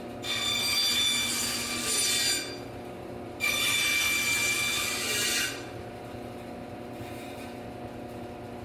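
Bandsaw running with a steady motor hum while its blade cuts into a block of wood twice, each cut lasting about two seconds with a high whine from the blade; between and after the cuts only the idling saw is heard.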